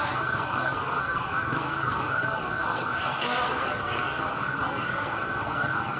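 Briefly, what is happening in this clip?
A police car siren on a fast warble.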